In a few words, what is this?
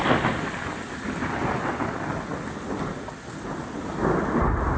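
thunder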